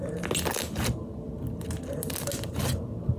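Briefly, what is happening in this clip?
A plastic bag filled with slime crinkling in three short bursts as it is squeezed and spread out by hand.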